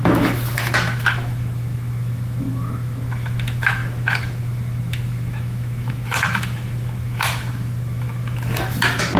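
Scattered clicks and taps from handling a glue gun loaded with sealing wax, with a louder cluster of knocks near the end.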